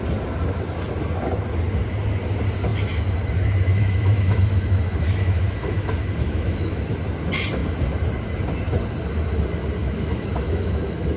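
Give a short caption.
Electric train of the Uetliberg line running on the track.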